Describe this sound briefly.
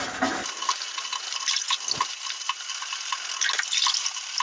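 Water splashing and dripping as a metal brake caliper is dipped in a bucket of cold water and scrubbed with a brush, with scattered small clicks and a few louder splashes.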